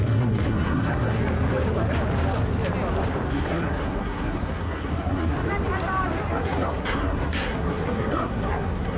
recorded during the emporal soundings workshop
Helsinki, Finland